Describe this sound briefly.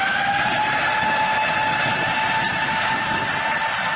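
Jet airliner engines spooling up.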